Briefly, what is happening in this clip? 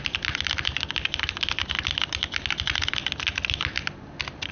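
Mechanical keyboard typing: a Dots87 with Cherry MX2A Black linear switches on a polycarbonate plate with case foam and GMK Oblivion keycaps, typed in a steady stream of keystrokes.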